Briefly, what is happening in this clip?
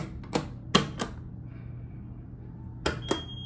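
Elevator car pushbuttons clicking as they are pressed: a dozen or so sharp clicks in pairs and small groups.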